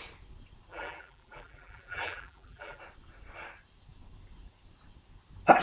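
A man's short, sharp breaths as a tickle-induced sneeze builds, half a dozen quick intakes in the first few seconds, then a sneeze bursting out near the end, the loudest sound here.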